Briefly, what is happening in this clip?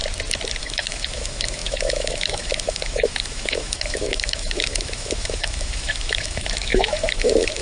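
Underwater reef ambience heard by a submerged camera: a steady crackle of many small sharp clicks over a low rumble of moving water.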